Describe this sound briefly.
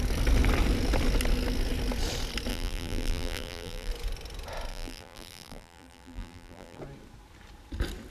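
Mountain bike being ridden over a rough dirt track.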